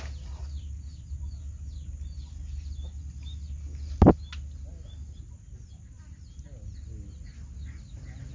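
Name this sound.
air rifle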